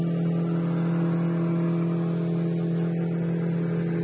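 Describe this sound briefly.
Yamaha 50 hp outboard motor running at a steady cruising speed, pushing a speedboat along; an even, unchanging engine drone over the rush of wake and wind.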